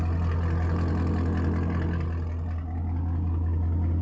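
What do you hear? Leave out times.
Chevrolet Camaro's engine idling steadily through its exhaust with a deep, even drone.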